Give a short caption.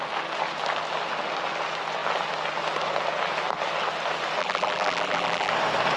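Heavy rain.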